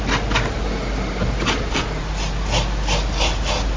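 A stiff paintbrush dry brushing a sand-textured cardboard walkway, giving a soft run of quick scratchy strokes, several a second.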